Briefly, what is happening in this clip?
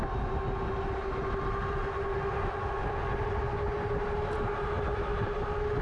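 Engwe EP-2 Pro 750 W e-bike riding flat out at about 50 km/h: a steady whine from the motor and fat tyres that creeps slowly up in pitch as the bike speeds up, over wind rumbling on the mic.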